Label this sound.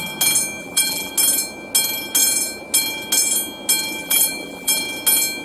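crossing bell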